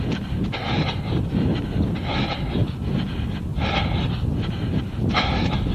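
A runner's hard, rhythmic breathing at a strong effort, a loud breath about every second and a half, four in all, over a steady low rumble.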